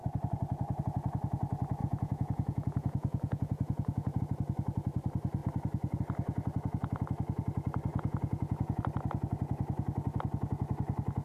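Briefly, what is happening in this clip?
Yamaha YZF-R125's 125 cc single-cylinder four-stroke engine idling steadily, an even pulsing exhaust note with no revving, and a few faint ticks here and there.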